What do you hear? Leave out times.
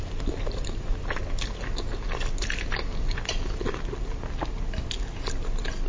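A person chewing a mouthful of spicy instant noodles close to the microphone, with many short clicks throughout.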